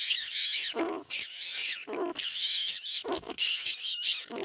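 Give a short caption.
Large flying foxes (kalong) calling.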